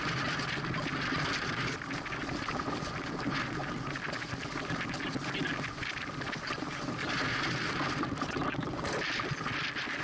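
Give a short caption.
Steady rush of wind and water aboard a small sailboat under way in choppy water, played back sped up eightfold, with faint garbled voices mixed in.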